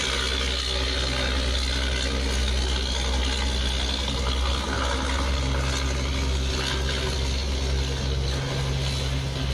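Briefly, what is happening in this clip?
Engine of a wooden fishing boat running steadily as it motors past close by.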